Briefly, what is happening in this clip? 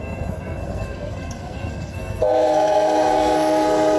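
Amtrak Cascades passenger train pulling out: its multi-tone horn sounds five loud blasts, the fourth short, while the coaches roll past with clattering wheels.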